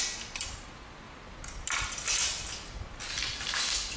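Fishing rods being shifted and picked up from a row on a tiled floor, their blanks and metal line guides clattering against one another and the tile in three short bursts.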